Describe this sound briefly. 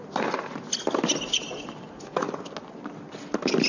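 Tennis ball struck by racket and bouncing on a hard court.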